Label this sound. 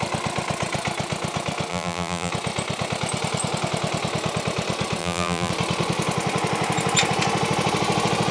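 tractor engine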